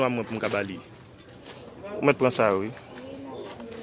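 A person's voice making two drawn-out wordless vocal sounds about two seconds apart, with a quieter stretch between.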